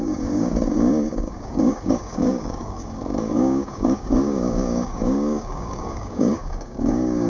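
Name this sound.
dirt bike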